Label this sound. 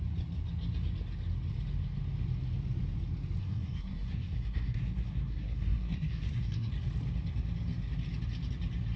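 engine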